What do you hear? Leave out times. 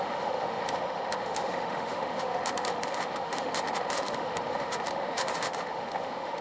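Riding a road bike: steady tyre and wind noise, with many irregular rattling clicks as the bike rolls over the road surface. A car that has just passed fades away in the first moments.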